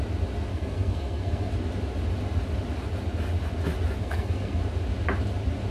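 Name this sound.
knife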